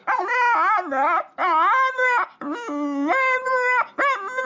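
White bull terrier howling: four long, wavering calls in a row, each sliding up and down in pitch, with short breaks between them.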